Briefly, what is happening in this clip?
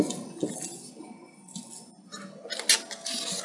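Dry sphagnum moss crackling and rustling as hands press and tuck it into a plastic orchid pot, with a few light clicks and ticks.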